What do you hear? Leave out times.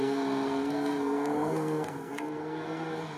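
Lada Niva engine revving hard under load.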